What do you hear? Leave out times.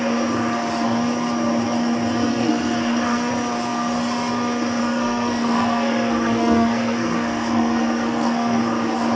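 Electric hand blender running steadily in a bowl of cream and cold water, churning it into butter as it breaks into grains in buttermilk.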